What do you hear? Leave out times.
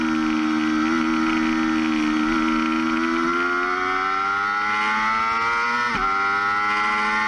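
2005 Yamaha R6's 600 cc inline-four engine running at high revs on track, heard from on the bike.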